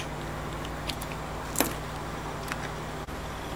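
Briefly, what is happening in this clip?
A few small, sharp metallic clicks as tiny parts are handled and fitted by hand on a Seiko 7009 automatic watch movement, over a steady low hum.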